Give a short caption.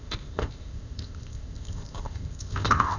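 Close-up crunching and chewing of a hard, chalky green slab sold as a 'glaze tile'.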